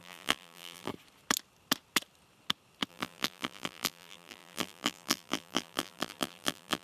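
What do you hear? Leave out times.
Batoning: a wooden log baton knocking a Swiss Army knife blade down through an upright stick to split it lengthwise.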